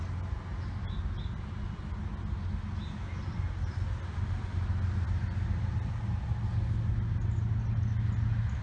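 Canadian National diesel locomotive running as it approaches slowly at the head of an intermodal train: a steady low engine drone that grows louder, its pitch stepping up slightly about six seconds in.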